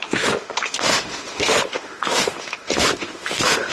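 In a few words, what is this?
footsteps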